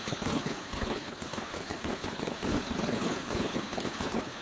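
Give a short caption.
Aerial fireworks display: a dense, unbroken barrage of crackling and bangs from bursting shells.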